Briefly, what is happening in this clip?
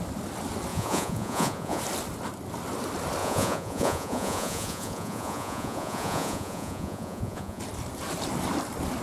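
Wind buffeting the microphone over the steady wash of sea waves, in irregular gusts.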